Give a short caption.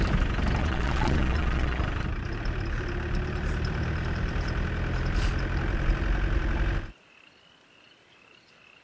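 Steady insect trilling with a few faint knocks and chirps.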